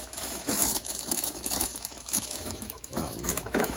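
Cardboard box and plastic packaging rustling as they are handled, with irregular crackles.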